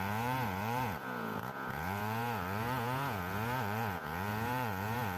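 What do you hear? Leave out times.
Old chainsaw ripping lengthwise through an ulin ironwood log, its engine pitch rising and falling constantly under the load of the cut.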